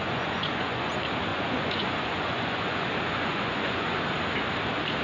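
Steady rush of a swollen river flowing over rocks, an even noise with no breaks, with a thin steady high-pitched whine above it.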